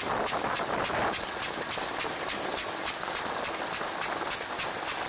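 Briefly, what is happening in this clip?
Small vintage single-cylinder stationary engine with twin flywheels running steadily, its firing strokes coming in an even, rapid beat.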